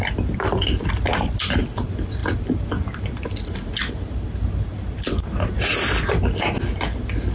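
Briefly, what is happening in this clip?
Close-miked mukbang chewing: a man chewing a mouthful of food, with wet mouth clicks and smacks at irregular intervals.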